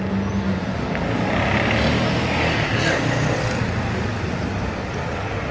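Street traffic: steady road noise, swelling louder about one and a half to three and a half seconds in as a vehicle passes.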